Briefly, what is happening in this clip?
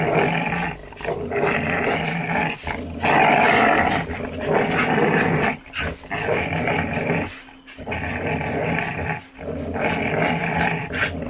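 Dogs growling during a rope tug-of-war, an almost unbroken rough growl that swells and fades, with a few short breaks.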